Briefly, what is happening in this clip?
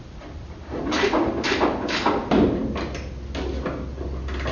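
Hand tools working on the hood hinge bolts of a 1972 Chevy C10: uneven metal clanks and rattles.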